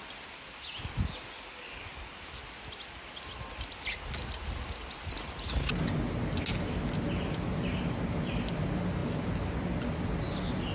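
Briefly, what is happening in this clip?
Small garden birds chirping faintly in short, high, repeated notes.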